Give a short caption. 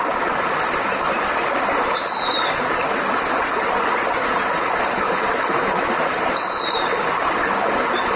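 Mountain stream flowing steadily.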